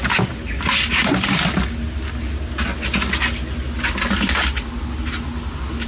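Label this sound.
plastic jug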